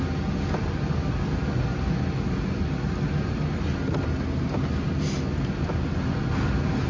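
Steady low rumble of a vehicle running, with one sharp click about halfway through.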